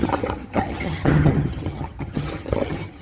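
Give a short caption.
A large cardboard product box being handled and moved about: scrapes and rustles of the cardboard with several sharper knocks as it is set against the table.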